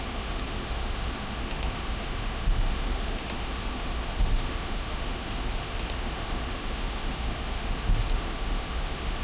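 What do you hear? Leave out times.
About a dozen short, sharp, widely spaced clicks from a computer mouse and keyboard, made while routing a circuit board layout on screen, over a steady low hum.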